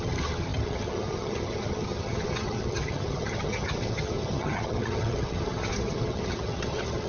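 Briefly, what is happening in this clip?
Honeybees buzzing in a steady hum around an open hive.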